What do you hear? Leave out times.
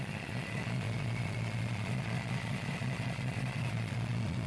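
Nissan 370Z's 3.7-litre V6 idling steadily.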